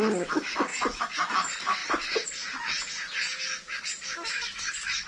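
Domestic chickens and runner ducks calling in a busy run of short clucks and quacks, with a few stronger pitched calls in the first half.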